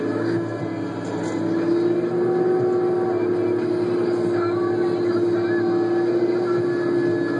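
Caterpillar 559 knuckleboom log loader heard from inside its cab: the diesel engine and hydraulics running under load as the boom swings a log in its grapple, with a steady whine that rises slightly in pitch about two seconds in and then holds.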